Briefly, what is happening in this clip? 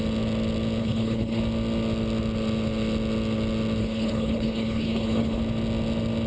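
Motorcycle engine under way.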